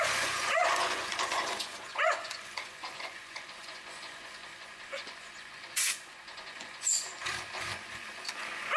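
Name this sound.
dog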